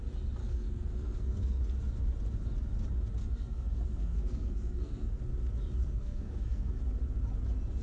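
Vehicle driving slowly over a rocky dirt road, heard from inside the cab: a steady low engine and road rumble with a few light knocks.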